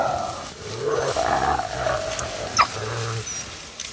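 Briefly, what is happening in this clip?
African wild dogs and spotted hyenas fighting at close quarters: harsh growling.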